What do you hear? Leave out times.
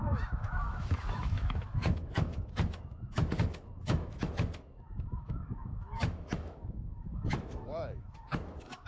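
A flock of snow geese honking overhead.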